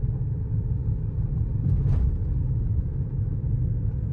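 Vehicle on the move: a steady low rumble of engine and road, with one brief bump about two seconds in.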